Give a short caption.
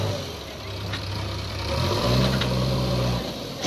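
JCB 3DX backhoe loader's diesel engine working, revving up in several surges and dropping back between them.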